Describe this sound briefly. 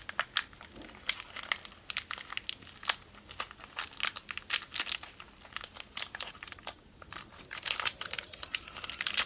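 Thin plastic wrapper from a toy blind basket being crinkled and pulled open by hand, with irregular crackling and rustling in quick clusters.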